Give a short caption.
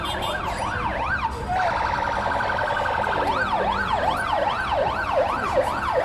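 Emergency vehicle siren on a rapid yelp.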